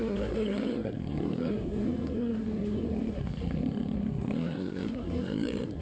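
Dirt bike engine held at high revs for about a second, then revving up and down again and again, its pitch dipping and climbing with the throttle.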